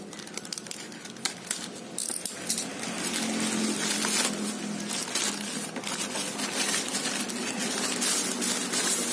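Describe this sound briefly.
Thin plastic courier mailer bag crinkling and tearing as it is ripped open and rummaged by hand, a dense irregular crackle.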